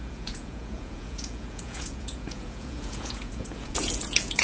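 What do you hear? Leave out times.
Thick ganjjajang black-bean sauce pouring and dripping from a bowl onto noodles, with soft wet drips over a low steady hum.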